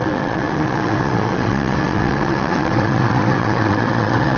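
CrossCountry Class 220 Voyager diesel multiple unit running into the station, a steady rumble from its underfloor diesel engines and wheels on the rails, with a low hum, growing slowly louder as it approaches.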